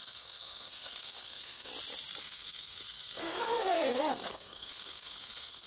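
Steady high hiss, with a brief wavering, whine-like pitched sound about three and a half seconds in that lasts about a second.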